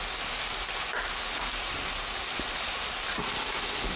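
Curry simmering in a pan, a faint steady sizzle, with a few light taps as a spoon stirs it.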